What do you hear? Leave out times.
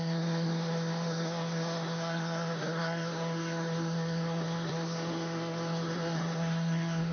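Festool ETS random orbital sander running steadily with its pad against a curved wall, giving a constant-pitch motor hum over a hiss of abrasive on the surface.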